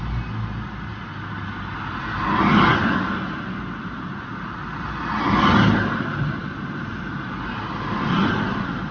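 Road traffic: three cars pass one after another, each a tyre-and-engine whoosh that swells and fades, about three seconds apart. The third pass is the faintest.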